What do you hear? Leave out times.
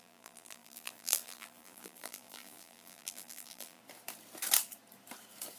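Plastic wrapping on a trading-card booster box crinkling and crackling in scattered bursts as it is handled and peeled off.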